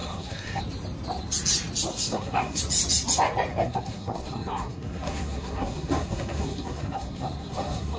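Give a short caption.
Chickens clucking softly while feeding, with short calls scattered throughout.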